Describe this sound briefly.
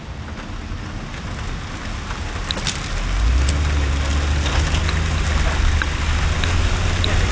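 A car driving on wet pavement, heard from a camera on its roof.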